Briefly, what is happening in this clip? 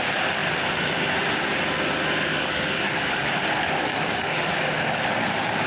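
Bobcat S750 skid steer's diesel engine running steadily as the machine drives.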